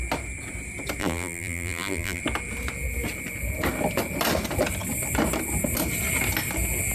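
Irregular light clicks, taps and knocks of hand tools and scooter parts being handled during a wiring check, with one louder knock about four and a half seconds in.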